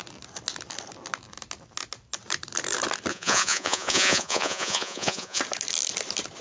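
Clear plastic blister packaging of a Shopkins pack crinkling and crackling as it is handled, the crackling growing louder and busier about two seconds in.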